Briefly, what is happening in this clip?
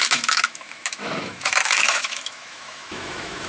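Plastic toy army vehicle cracking and crunching under a car tyre as it is crushed, in about six separate bursts of snapping and breaking with quieter gaps between.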